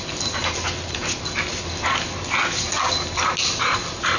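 A dog whining and yipping in short calls, about three a second in the second half, while it tugs on a rope toy.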